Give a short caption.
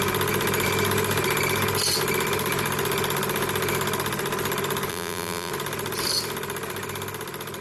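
Cine film projector running, a steady motor hum with a fast mechanical clatter, after the film has run out of the gate.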